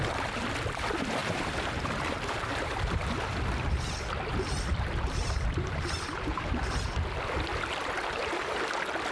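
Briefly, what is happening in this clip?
River water rushing steadily, a loud, even noise.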